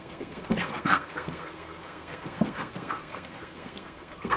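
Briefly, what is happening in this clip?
Border collie panting steadily, mouth open.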